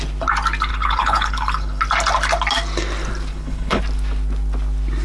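A paintbrush being swished and rinsed in a jar of water, with splashing and trickling and a few sharp taps, the strongest about two seconds in and again a second later. A steady low electrical hum runs underneath.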